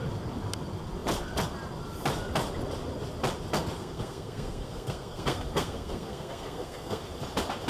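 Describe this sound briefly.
Class 465 Networker electric multiple unit running, its wheels clicking sharply over rail joints above a steady rumble.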